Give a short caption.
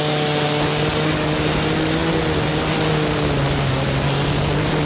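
Stihl MS170 two-stroke chainsaw idling.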